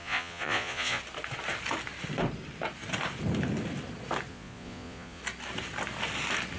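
Irregular clicks, knocks and rustling of a soldier moving about and handling his rifle and a field telephone handset, with one sharper knock about two seconds in.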